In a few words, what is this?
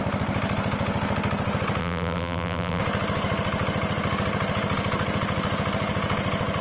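diesel engine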